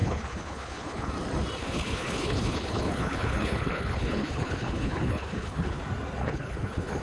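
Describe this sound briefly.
Road traffic heard while riding a scooter.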